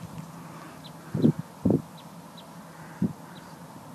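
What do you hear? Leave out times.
A golf driver striking a teed ball.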